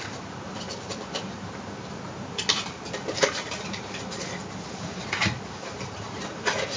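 Playing cards clicking and tapping as they are handled and set into a card pyramid: a few light, scattered clicks over a faint steady room hum.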